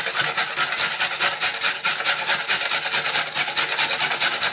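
Carrot being grated on a stainless steel four-sided box grater: quick, even strokes, several a second, that stop near the end.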